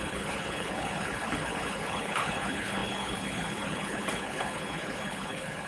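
Steady drone of ship's machinery with a constant hum. Two light knocks come through it, about two and four seconds in.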